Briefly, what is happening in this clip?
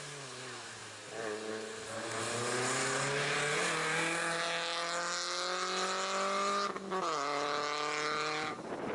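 Volkswagen Lupo slalom car's engine revving up and dropping off again and again as it accelerates and brakes between cone chicanes, with short lifts and climbs in pitch through the gears.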